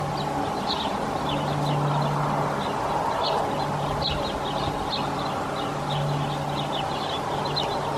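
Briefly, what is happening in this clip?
Eurasian collared dove cooing, a low coo phrase repeated over and over with short pauses, while small birds chirp quickly and high in the background.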